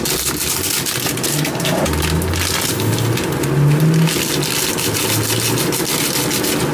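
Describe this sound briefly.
Pots and utensils clattering and clinking as Chapagetti instant jjajang noodles are cooked on the stove.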